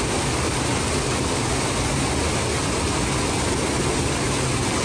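Waterfall pouring into a plunge pool at close range: a steady, even rush of falling water.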